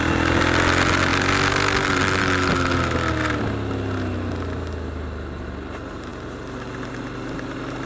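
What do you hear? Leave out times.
Motorcycle engine running at road speed, its pitch rising and falling as the rider speeds up and eases off through the bends, with wind rushing over the microphone.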